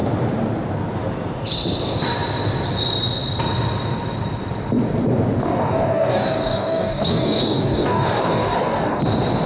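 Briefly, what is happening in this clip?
Real tennis ball struck by racquets and knocking off the walls and floor of an enclosed court, echoing, with short high squeaks between the hits.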